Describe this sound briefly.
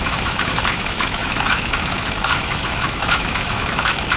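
Hand-cranked Pathescope Baby 9.5 mm cine projector from about 1930 running, its film-advance mechanism giving a fast, steady mechanical clatter.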